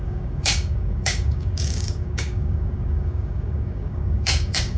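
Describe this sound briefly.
Torque wrench clicking as each cylinder-head bolt on a Ford 428 FE big-block reaches its set torque.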